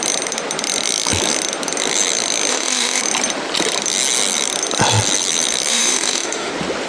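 Pflueger Trion spinning reel cranked to reel in a hooked, fighting fish: a steady gear whir that stops about six seconds in, with a few short knocks along the way.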